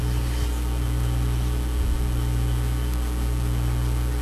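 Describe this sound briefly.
Steady low electrical mains hum with faint hiss, with no other sound standing out.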